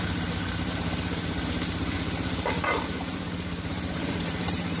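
Hilsa frying and sizzling in a cooking pot, with a utensil clicking against the pot a few times, over a steady low engine-like hum.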